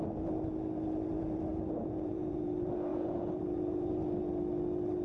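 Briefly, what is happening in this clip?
A 1996 Honda CG 125 Titan's single-cylinder four-stroke engine running at a steady cruise, its pitch holding almost level, with wind rushing over the action-camera microphone.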